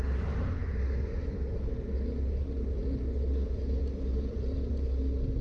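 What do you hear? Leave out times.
Steady low rumble and hum of wind and riding noise on a camera mounted to a moving bike.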